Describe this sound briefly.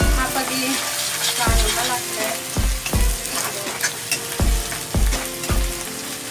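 Onions and chillies sizzling in hot oil in a black iron kadai while a metal spatula stirs them, scraping and knocking against the pan again and again.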